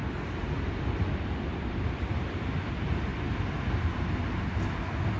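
Low, steady rumble of an approaching Seoul Subway Line 3 electric train, heard from the platform behind closed screen doors.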